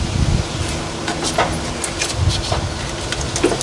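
Jumper-cable clamps being handled and unclipped from a car battery's terminals: scattered light clicks and metallic ticks, over a faint steady hum.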